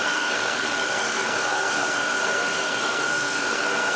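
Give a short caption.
Large circular saw blade spinning freely on its arbor at supercritical speed, where it flutters: a steady whirring rush with a strong high whine held at one pitch.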